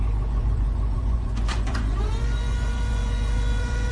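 Supercharged V8 of a Dodge Challenger SRT Demon idling with a low, steady rumble as the car is unloaded down a car-hauler ramp. Two short knocks come a little before halfway, and just after them a steady high whine rises and holds to the end.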